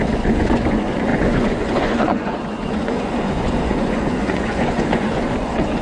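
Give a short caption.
Mountain bike rolling down a dirt trail: a steady rumble of tyres over the ground mixed with wind on the microphone.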